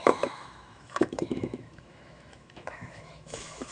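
Two short bursts of quiet, whispered voice, with a few faint handling clicks.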